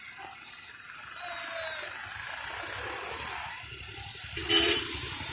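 Road traffic passing on a town street, with a vehicle horn sounding briefly about four and a half seconds in, the loudest moment.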